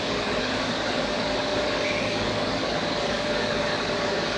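Angle board (paper edge protector) production machine running steadily: electric motors and roller stands make a constant mechanical noise with a faint steady tone running through it.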